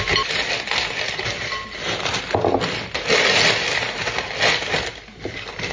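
Tortilla chips pouring from crinkly plastic bags into a glass mixing bowl, rattling and clinking against the glass, with the bag crackling as a second one is torn open and tipped in.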